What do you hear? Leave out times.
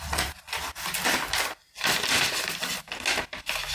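Paper and thin card being handled, a faint run of short, irregular crinkles and rustles.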